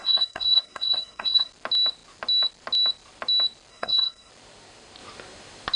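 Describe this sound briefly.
Redmond multicooker control panel beeping as its time-setting button is pressed repeatedly to set the cooking time.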